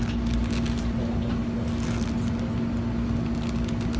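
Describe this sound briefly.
Plastic sterile cover on an ultrasound probe crinkling faintly in scattered rustles and clicks as the probe is slid over gel on the skin of the leg, over a steady low electrical hum from the equipment.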